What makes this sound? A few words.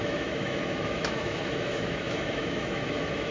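ladle and wok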